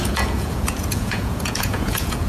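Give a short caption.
Scattered light metallic clicks and taps of bolts and washers being handled and fitted into a go-kart's rear axle bearing cassette bracket.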